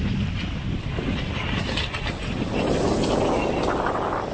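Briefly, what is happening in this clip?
Steady rushing of wind and water aboard a small sailboat running under a spinnaker in light wind.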